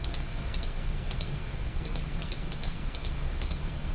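Light, sharp clicks of a computer mouse, mostly in quick press-and-release pairs, coming irregularly about two or three times a second over a steady low hum.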